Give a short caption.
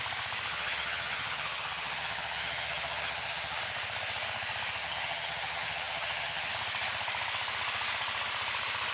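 A stationary engine-driven water pump running steadily at the mining pit, its motor chugging with a fast, even beat.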